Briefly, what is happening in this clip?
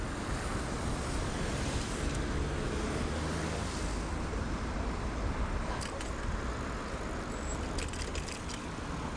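Street and traffic noise heard from a moving bicycle, with passing cars and a steady low rumble, and a bike chain lock rattling with a few sharp clicks scattered through.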